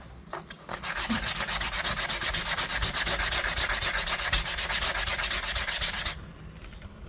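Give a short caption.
Brisk back-and-forth rubbing on a black leather wallet in fast, even strokes.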